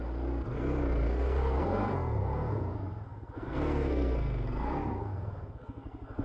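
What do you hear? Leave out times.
Suzuki DRZ400S's single-cylinder four-stroke engine revving hard in repeated bursts, pitch rising and falling, as the bike hangs up on its skid plate in a muddy rut.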